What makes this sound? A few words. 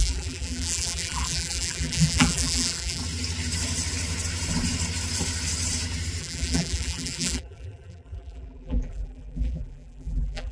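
kitchen tap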